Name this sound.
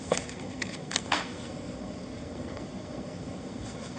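trading cards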